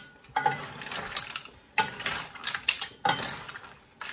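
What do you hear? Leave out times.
Wooden spatula stirring mussels in their shells around a wok, with shells and spatula clattering against the pan in quick, irregular knocks.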